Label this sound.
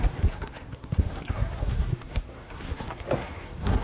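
wind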